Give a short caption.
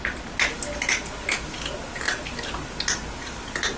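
A cat eating wet food from a plate: irregular, quick, wet clicks of chewing and lip-smacking.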